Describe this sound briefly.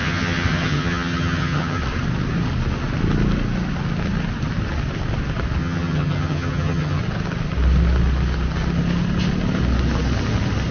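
Light rain hissing on a wet street, with motorcycles riding past on the wet road; the traffic grows louder.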